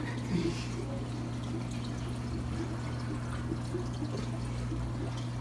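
Aquarium water bubbling and trickling steadily as the tank's aeration and filter run, over a low steady hum.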